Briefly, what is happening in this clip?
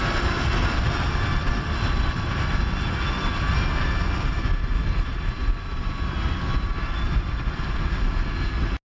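New Holland T6.160 tractor's diesel engine running under load while pulling a reversible plough through the soil.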